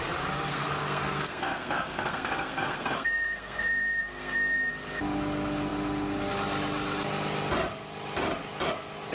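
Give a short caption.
Diesel engine of a Komatsu D61PXi crawler dozer running steadily.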